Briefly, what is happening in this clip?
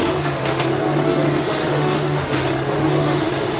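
Forge blower running steadily with an evenly pulsing hum, feeding air to the fire while the steel is heated.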